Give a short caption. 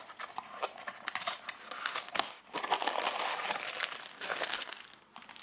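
A Funko Mystery Mini blind box being opened.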